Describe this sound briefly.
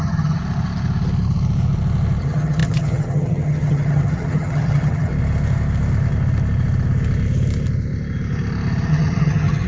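Yamaha Bravo snowmobile's small two-stroke engine idling steadily.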